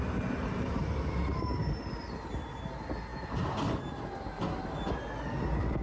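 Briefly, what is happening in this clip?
Caterpillar 992C wheel loader's diesel engine running hard as it lifts and dumps a bucket of dirt into a truck trailer, with high whining and squealing tones from the machine.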